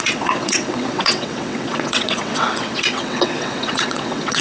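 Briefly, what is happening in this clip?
Chewing and wet mouth smacks while eating baked macaroni and cheese.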